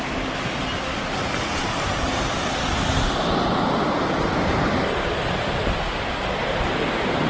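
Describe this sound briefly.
Sea surf breaking and washing up on a sandy beach, a steady rushing wash, with wind buffeting the microphone.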